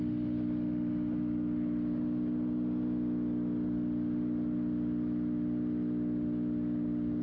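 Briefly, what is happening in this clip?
125 cc mini bike's single-cylinder engine running at a steady cruising speed, heard from the rider's own bike.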